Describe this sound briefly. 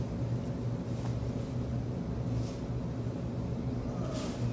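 Steady low mechanical hum, unchanging throughout, with a few short clicks and smacks from someone eating with his hands and chewing.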